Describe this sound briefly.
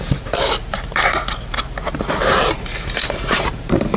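Close-miked handling of a small paperboard box.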